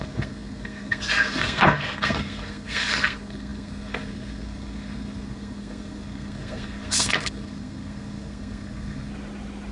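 Pages of a paperback book being turned, paper rustling in a few short swishes, with a sharp paper snap about one and a half seconds in that is the loudest sound. A steady low hum runs underneath.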